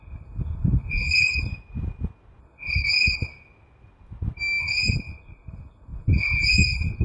The sound of a squeaky gate (some wind sounds from 1/3 way through) ends with gate crashing closed